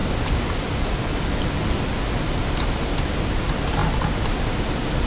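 Several faint, scattered computer mouse clicks over a quiet room hiss, with one sharper, louder click near the end.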